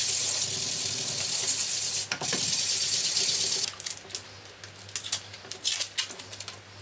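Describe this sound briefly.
A hand file rasping across a wooden elm knife handle in quick, rapid strokes.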